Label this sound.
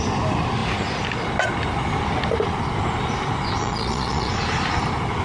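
gas stove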